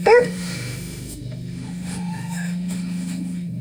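Steady low purring of a cat eating canned food close to the microphone, with one faint short rising call about two and a half seconds in.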